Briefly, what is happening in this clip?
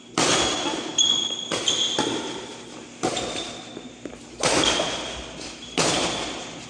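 Badminton rally.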